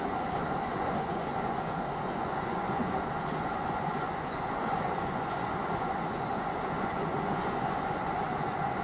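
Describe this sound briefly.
JR East 211 series electric multiple unit running along the line, heard from inside the front cab: a steady, continuous running noise with a constant whine.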